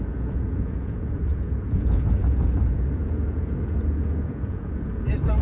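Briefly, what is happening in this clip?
Road and engine noise of a moving car heard from inside the cabin: a steady low rumble that swells and eases a few times.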